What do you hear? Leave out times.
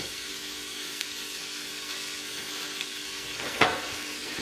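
Eggs frying in a skillet, a steady sizzle under a low hum, with scattered clinks and knocks of dishes and utensils.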